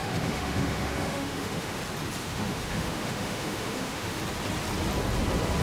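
Thunderstorm: heavy rain pouring with thunder rumbling. The low rumble swells about five seconds in.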